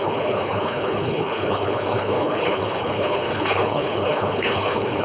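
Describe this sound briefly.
Mackerel and vegetables sizzling steadily in a nonstick frying pan, with a few light taps of a plastic spatula against the pan.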